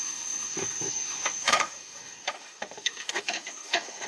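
Irregular metal clicks and knocks of a pry bar being worked against the engine around a stuck water pump, with one louder knock a couple of seconds in.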